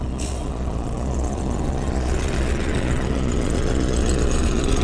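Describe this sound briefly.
Heavy diesel earthmoving machinery running steadily.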